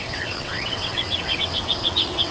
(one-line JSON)
{"title": "桃米巷, 南投縣埔里鎮桃米里 - In the morning", "date": "2015-10-07 05:56:00", "description": "Birds sound, In the morning\nZoom H2n MS+XY", "latitude": "23.94", "longitude": "120.94", "altitude": "455", "timezone": "Asia/Taipei"}